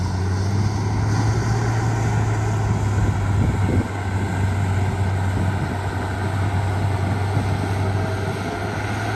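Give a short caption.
Heavy diesel engine of earthmoving equipment working under load.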